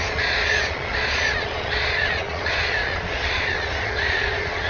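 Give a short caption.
Black-headed gull colony: many gulls calling over one another without a break.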